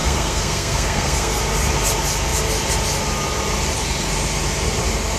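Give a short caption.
Steady low rumble inside a Class 323 electric multiple unit's carriage as the train runs along.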